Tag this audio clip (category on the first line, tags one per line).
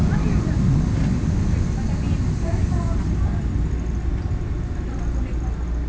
Soundscapes > Urban
train
women
voices
Manila
children
ambience
public-transportation
passengers
announcements
buzzer
men
Philippines
noisy
doors
kids
station
binaural
police-siren
people
soundscape
atmosphere
horn
platform
field-recording
noise
LRT